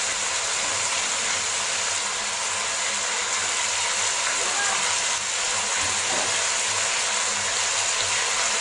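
A steady hiss with no clear rhythm or separate strokes.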